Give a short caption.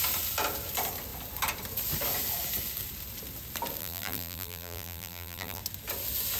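Heart, liver and kidney kebabs and melted fat sizzling over a hot grill, with frequent crackles and pops and the clink of metal skewers being turned.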